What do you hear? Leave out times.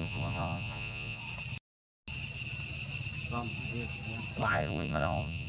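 Steady, loud, high-pitched buzzing of an insect chorus, pulsing slightly.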